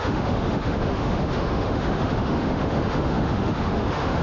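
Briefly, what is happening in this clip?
Steady rushing wind noise buffeting the microphone, heavy in the low end, with no distinct events.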